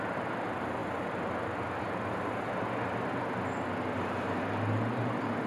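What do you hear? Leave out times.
Steady, distant traffic noise from the town below.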